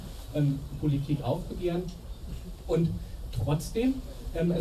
Dr. Andrej Holm. In welcher Stadt wollen wir leben? 17.11.2009. - Gängeviertel Diskussionsreihe. Teil 2
Mit der Besetzung des Gängeviertels entstand über Nacht eine selbstorganisierte „Traumstadt“ - mitten in Hamburg. Diese steht der Stadt des Ausschlusses und der Verdrängung, der Stadt des Höchstbieterverfahrens und der Stadt der Tiefgaragen, der Stadt des Marketings und der Stadt der Eventkultur entgegen. Das wirft die Frage auf, wie denn die Stadt eigentlich aussieht, in der wir alle leben wollen.
Darüber möchte die Initative „Komm in die Gänge“ eine lebhafte Diskussion in der Hamburger Stadtbevölkerung anregen, denn u.a. mit der Besetzung des Gängeviertels wurde die Frage zwar endlich auf die stadtpolitische Tagesordnung gesetzt, aber entsprechend unserer Forderung nach „Recht auf Stadt“ für alle, soll die Diskussion darüber vor allem von den StadtbewohnerInnen selber getragen werden.
Hamburg, Germany, 18 November 2009